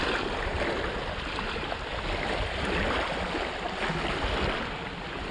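Steady wind rushing over the microphone, with rumbling gusts, and small waves washing at the shoreline.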